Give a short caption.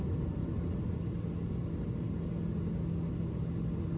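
Boeing 777-200ER turbofan engines at takeoff thrust, heard inside the cabin over the wing: a loud, steady drone with a strong low hum as the airliner lifts off and climbs out.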